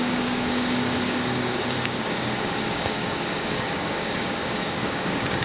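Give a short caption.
Steady engine running with a low hum and a few held tones over a wash of noise.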